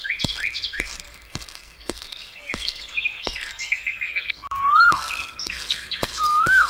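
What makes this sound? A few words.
cow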